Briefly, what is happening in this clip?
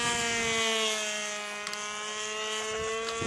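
Small model-airplane engine running at high speed while the plane flies, its steady buzz rising and falling in pitch as it passes and turns.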